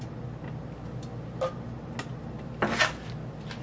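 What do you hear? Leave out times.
A few sharp clinks and knocks of a utensil against cookware over a steady low hum.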